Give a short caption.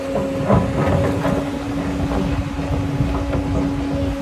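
Volvo EC220EL tracked excavator running steadily as it digs a trench, its engine rumble carrying a steady whine.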